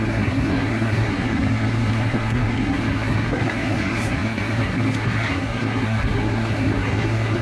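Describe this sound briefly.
Steady low mechanical hum of a running motor, with a few faint clicks.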